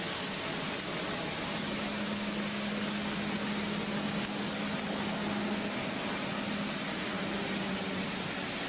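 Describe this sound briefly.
Steady rushing hiss of fire hoses spraying onto a large fire as it is knocked down, with a faint low hum coming and going underneath.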